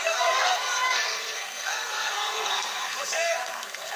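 Several high-pitched voices shouting and calling over one another across an outdoor football pitch: children playing a match, with spectators. A few faint sharp knocks sound near the end.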